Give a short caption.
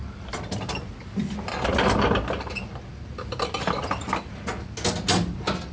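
Stainless steel fuel lines being handled and worked into place under a car. The metal tubes click and clink against each other and the underbody.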